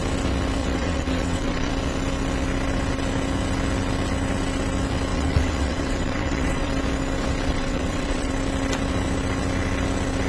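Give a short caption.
Steady hum and hiss of courtroom room tone.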